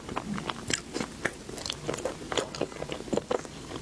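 Close-miked eating: biting into a soft round pink dessert ball and chewing it, heard as a quick, irregular run of sharp mouth clicks.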